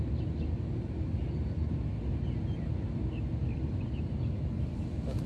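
Steady low rumble of outdoor background noise, with a few faint, short bird chirps scattered through the middle.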